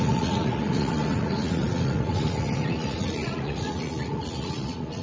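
Aerosol spray-paint can hissing in a string of short bursts with brief breaks between, as red paint is sprayed onto a bus's mud flap.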